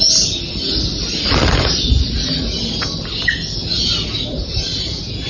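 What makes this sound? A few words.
cockatiel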